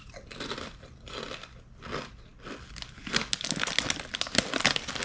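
Crunching and chewing a salt and vinegar crinkle-cut potato chip, with the chip bag crinkling in hand. Many sharp crackles, thickest about three to five seconds in.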